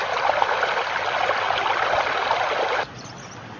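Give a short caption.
Shallow stream running over stones.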